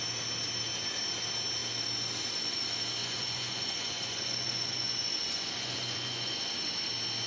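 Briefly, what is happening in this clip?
PVC foam board extrusion line running: a steady machine noise with a high whine, and a low hum that keeps cutting in and out.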